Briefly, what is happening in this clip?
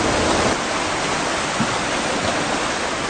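Steady rush of tsunami floodwater flowing in a broad torrent, an even hiss-like noise with no distinct events.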